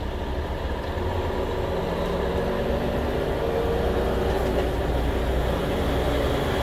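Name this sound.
truck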